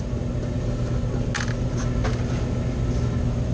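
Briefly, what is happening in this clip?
Walk-in freezer condensing unit running with a steady hum; its condenser fan motor is running slow, which the technician takes for a failing fan. Scattered metallic clicks and clinks of hands, tools and meter probes work in the unit's electrical box.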